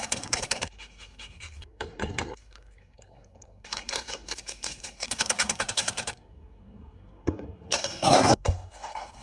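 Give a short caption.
A run of kitchen prep noises with no voice.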